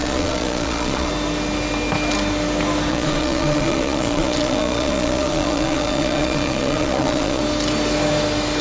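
Steady machine hum with two constant pitches, like an extractor or ventilation unit running, with a few light clicks and knocks as small wooden boxes are handled.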